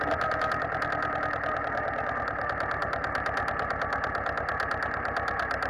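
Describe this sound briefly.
Zetor 25 tractor's two-cylinder diesel engine running steadily as the tractor drives along, heard loud and close behind its upright exhaust stack.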